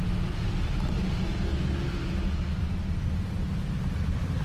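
Gas stove burner running under a wok of boiling egg noodles: a steady low rumble with a hiss.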